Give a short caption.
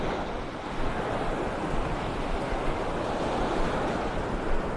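Gentle surf.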